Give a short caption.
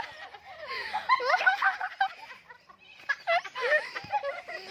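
Women laughing and giggling, their voices rising and falling.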